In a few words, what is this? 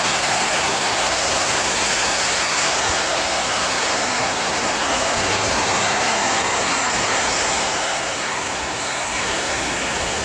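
surf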